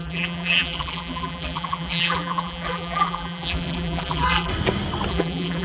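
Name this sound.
insects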